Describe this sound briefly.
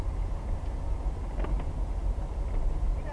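Steady low rumble of a moving car, with a few faint voices and some brief knocks over it.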